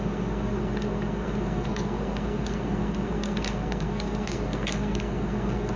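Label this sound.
room tone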